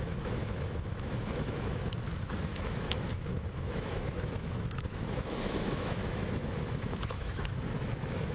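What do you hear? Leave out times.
Heavy wind rumble on the microphone of a kiteboarder's action camera as the board rides across choppy water, with a few short hisses of spray and water chop.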